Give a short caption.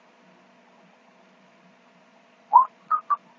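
Pen squeaking on paper while writing.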